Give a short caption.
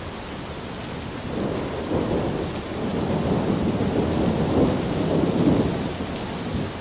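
Steady rain with thunder: a brief low rumble.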